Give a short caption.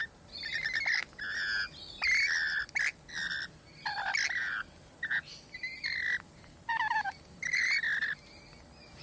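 Rainbow lorikeets chattering while feeding: a run of short, loud calls one after another, with brief pauses between them.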